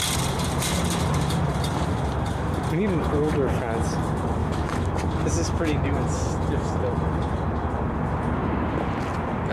Fence, Encino, CA
Fence kicking, and joke
San Fernando Valley, CA, USA, 9 February 2011